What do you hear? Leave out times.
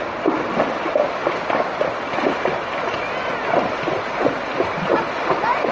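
Horses wading across a shallow, rocky creek: irregular splashes and knocks of hooves on water and stones over the steady rush of flowing water.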